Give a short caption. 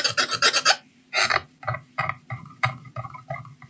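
Cotton swab scrubbing a laptop logic board to clean off liquid-damage residue.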